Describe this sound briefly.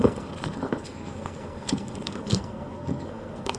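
A kitten gnawing and clawing at a thin wooden desk leg: scattered small scratches, clicks and taps of teeth and claws on the wood over a steady room hiss.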